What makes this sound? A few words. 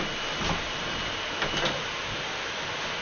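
chair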